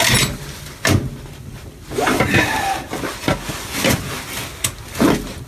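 Sharp metal clicks and clunks as a tractor PTO shaft's yoke is worked and pushed onto the PTO stub, about five knocks spread apart, with a longer scraping rub about halfway through.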